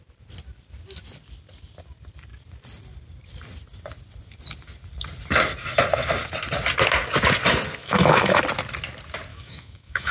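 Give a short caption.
Vervet monkeys handling and eating fruit pieces.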